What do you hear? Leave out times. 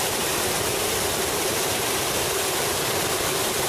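Waterfall: water pouring over a rock lip and cascading into a pool, a steady rushing that does not change.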